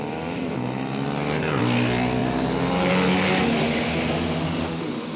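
Several two-stroke underbone racing motorcycles ('bebek 2tak') running hard around the circuit. Their engines rev up and down over one another, growing louder as they pass by in the middle.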